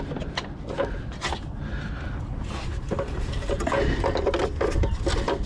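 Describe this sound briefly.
Hands and tools working at parts under a car: irregular clicks, light knocks and rubbing.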